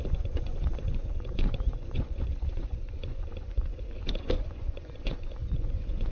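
Element Pikes folding bike rattling and knocking over a rough dirt track: scattered sharp clicks and knocks, the strongest about four seconds in, over a steady low rumble.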